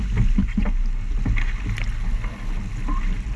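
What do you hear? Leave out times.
Wind buffeting the hull-mounted camera's microphone over water rushing past a Musto Skiff's hull at speed.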